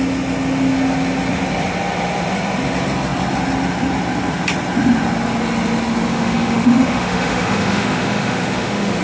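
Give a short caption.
Omtech 80 W CO2 laser cutter switching on and running: a steady machine hum of its fans and motors comes up at once.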